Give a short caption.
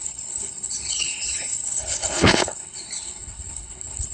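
Outdoor garden ambience with birds chirping: short high calls scattered through the quiet, over a steady thin high tone.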